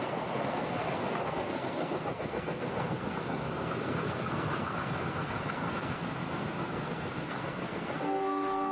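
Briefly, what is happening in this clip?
Diesel locomotive horns sounding in separate blasts.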